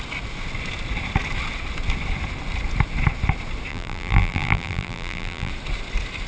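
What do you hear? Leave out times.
Mountain bike rolling fast down a dirt trail: a steady rumble of tyres on packed dirt and gravel with wind on the microphone, broken by frequent sharp clatters and knocks as the bike rattles over bumps.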